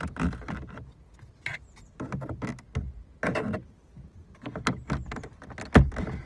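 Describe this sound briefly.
Blue plastic trim tool levering under a dashboard trim panel beside a Ford Fiesta Mk8's instrument cluster: irregular small clicks, scrapes and creaks of plastic.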